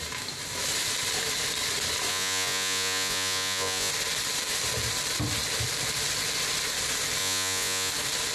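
Chopped onion sizzling in hot vegetable oil in a stainless steel pot as it is stirred with a wooden spatula. The sizzle grows louder about a second in and then holds steady, with a couple of light knocks from the spatula.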